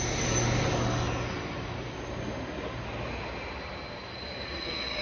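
Transport for Wales passenger train passing close by on the track, wheels and running gear rumbling with a low hum. It is loudest about half a second in, then fades as it moves away.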